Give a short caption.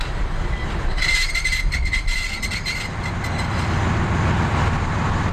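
SM30 diesel shunting locomotive's engine running.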